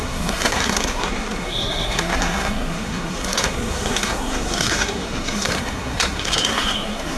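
Capsules clicking and rattling against each other and the perforated stainless-steel loading tray of a hand-operated capsule filling machine as a hand sweeps them into its holes, in many small irregular clicks with one sharper click about two-thirds of the way through. A steady low hum runs underneath.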